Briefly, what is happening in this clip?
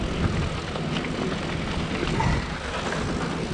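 Mountain bike rolling fast down a gravel trail.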